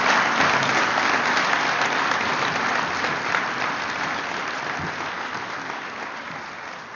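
Audience applauding, a dense patter of many hands clapping that fades out gradually toward the end.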